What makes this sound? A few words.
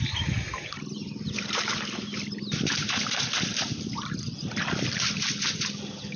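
water splashing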